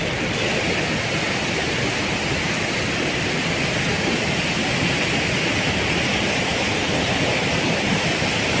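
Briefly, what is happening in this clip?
Steady rushing of river water, an even hiss that does not change in level.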